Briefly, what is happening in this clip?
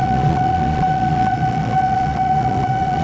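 Railway level-crossing warning alarm ringing steadily: one high tone with a fast, even pulse, sounding while the barrier is down for an approaching train. Under it is a low rumble of idling motorcycle engines.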